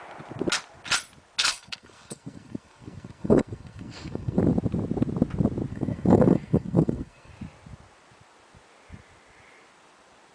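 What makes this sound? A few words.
rifle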